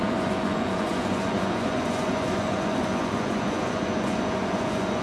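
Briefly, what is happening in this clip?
Automatic side sealer shrink packing machine running, giving a steady whirring hum with one constant tone through it.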